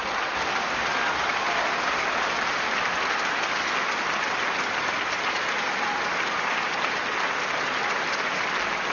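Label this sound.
audience applause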